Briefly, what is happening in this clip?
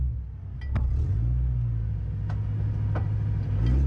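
BMW E93 M3's 4.0-litre V8 driveline heard from beneath the car at low speed, the engine note rising and falling as throttle goes on and off.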